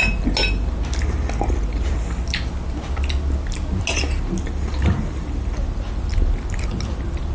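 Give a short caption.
A person chewing and eating taco gratin close to the microphone, with mouth sounds.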